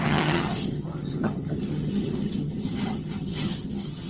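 Poplar board sliding and scraping across the boards in a stack for about a second, followed by a few light wooden knocks as it is handled.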